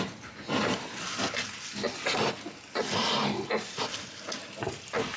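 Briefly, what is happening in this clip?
A newborn piglet shuffling and crawling in dry wood shavings, giving a scratchy rustle throughout. Short pig calls are heard now and then.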